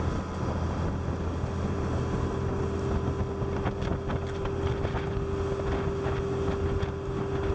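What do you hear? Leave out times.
Boat's engine running steadily at speed, a constant drone, under the rushing hiss of the wake and spray along the hull, with wind gusting on the microphone.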